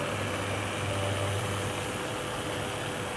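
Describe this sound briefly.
HO-scale model steam locomotive, a DB BR 78 4-6-4T tank engine, running with its coaches.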